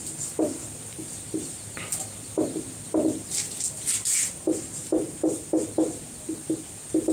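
Marker pen writing on a whiteboard: a string of short squeaky strokes and taps, quicker near the end, with a few scratchier strokes in the middle.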